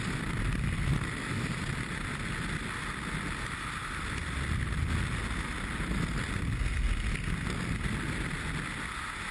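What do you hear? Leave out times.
Freefall wind rushing over a helmet-mounted camera, with heavy low buffeting that surges and eases.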